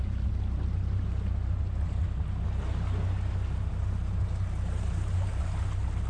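Diesel sterndrive engine of a Marex 310 motor boat running under way at low speed: a steady low rumble mixed with water and wind noise on the microphone. It cuts off abruptly near the end.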